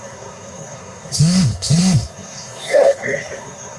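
A man's voice making two short wordless vocal sounds in quick succession, each rising and then falling in pitch, followed by a brief click about three seconds in.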